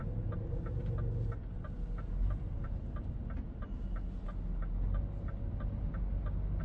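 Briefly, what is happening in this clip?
Scania R450 truck's 13-litre six-cylinder diesel running under way, heard from inside the cab as a steady low rumble with road noise.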